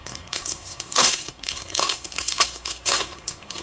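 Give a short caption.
Foil booster-pack wrapper of Pokémon trading cards being torn open and crinkled by hand.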